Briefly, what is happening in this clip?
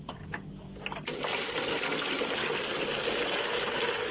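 Old radiator coolant running out of the drain under a Nissan NV and splashing into a plastic basin.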